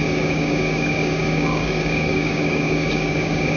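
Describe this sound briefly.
Night bush ambience: many brief, very high-pitched chirps at an irregular pace over a steady electrical hum, with a few soft calls lower down.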